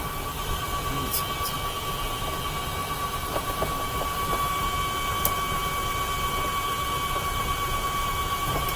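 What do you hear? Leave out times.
GEM E4 electric car driving up a hill, heard from inside the open cab: a steady low rumble of tyres and drivetrain with a thin, steady high whine.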